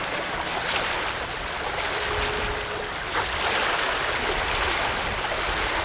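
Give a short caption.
Ocean surf washing onto the shore.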